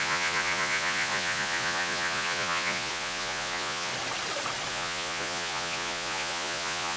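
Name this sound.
waterfall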